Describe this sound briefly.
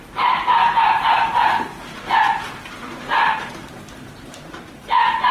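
Rodents squealing in repeated short bursts of high, pitched squeaks.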